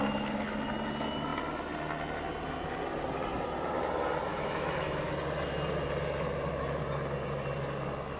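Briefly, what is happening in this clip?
Military helicopter flying a display pass.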